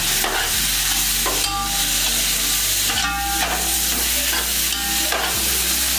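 Frying onions and tomatoes sizzling in a large aluminium pot as liquid is poured in and steams, with a metal spatula stirring and knocking against the pot a few times.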